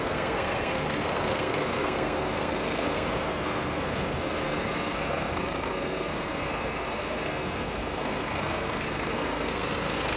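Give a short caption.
Rescue helicopter in flight.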